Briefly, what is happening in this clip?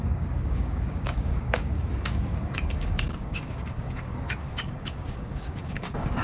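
Close-up chewing and lip-smacking of grilled pork belly: a run of sharp, wet clicks over a steady low background rumble.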